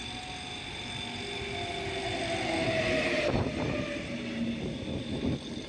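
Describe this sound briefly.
Electric locomotive hauling a regional train of double-deck coaches past at close range.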